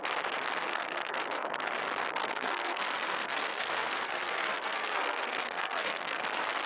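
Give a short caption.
Steady rushing wind and road noise from a moving car, with no distinct engine note.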